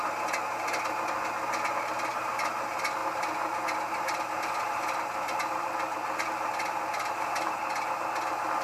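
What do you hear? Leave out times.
Harbor Freight mill-drill-lathe combination machine running steadily with its spindle turning a fly cutter across a workpiece, a constant motor-and-gear tone with a fast, light, even ticking over it.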